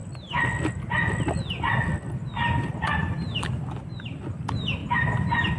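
Chickens clucking over and over, short calls about one to two a second, with a few crisp chewing clicks from someone eating raw green papaya.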